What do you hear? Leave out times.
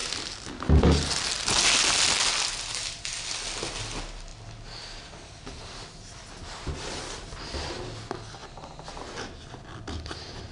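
Packaging being handled and unwrapped, crinkling and rustling.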